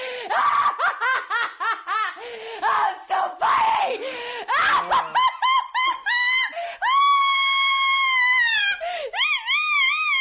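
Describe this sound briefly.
A woman's deliberately exaggerated laugh, put on as a mock 'genuine laugh'.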